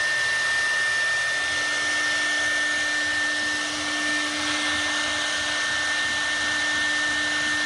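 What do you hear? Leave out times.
CNC wood router's spindle running and cutting a wood cylinder turned on the rotary axis: a steady high whine over a loud hiss.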